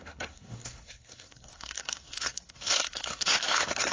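A foil trading-card pack wrapper being torn open by hand and crinkling, a few faint rustles at first, then a dense run of crackling tears over the last couple of seconds.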